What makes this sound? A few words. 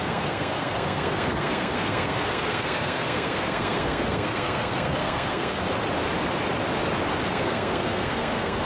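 river rapids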